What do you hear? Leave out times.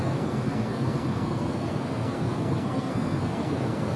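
Steady low rumble of a running 12 kW laser cutting machine and its support equipment, with no breaks or sudden sounds.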